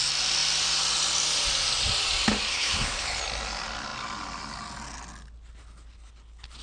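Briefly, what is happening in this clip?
Angle grinder with a flap disc grinding and sharpening the steel teeth of a hedge trimmer blade set, a steady loud grind.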